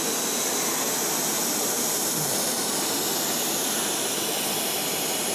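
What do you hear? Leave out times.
SINMIC SC1325 ATC CNC wood router's spindle running and its bit routing a wooden panel: a steady machine noise with a high whine.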